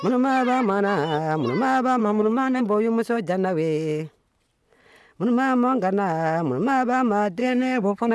Margaret Munkuli records her mum, Ester Munenge singing a lullaby for a boy (...you can hear the little boy's reactions in the background...). Such songs are created by mothers for their children and usually sung while the mother is working, baby on her back, in the fields, fetching water, or working at home. Today the custom is slowly getting lost and it’s mainly the older women who can still sing such songs to please and calm a baby.
a recording from the radio project "Women documenting women stories" with Zubo Trust, a women’s organization in Binga Zimbabwe bringing women together for self-empowerment.
Zimbabwe